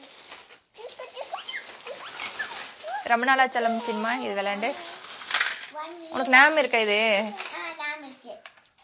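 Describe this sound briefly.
A young child talking in a high voice, with the rustle of a plastic bag and the light clatter of plastic toy train track pieces being tipped out and handled.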